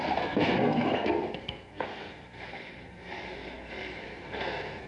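A man panting and gasping hard for breath after a beating in a fist fight, quick rasping breaths about two a second, loudest in the first second or so and easing after.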